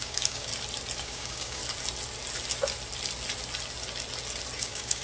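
Fried rice sizzling faintly in an electric skillet: a quiet, steady hiss with scattered light crackles over a low hum.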